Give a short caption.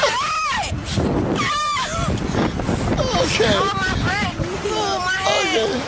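Girls screaming and shrieking on a Slingshot amusement ride, high-pitched cries again and again over a steady rushing noise, with a man laughing.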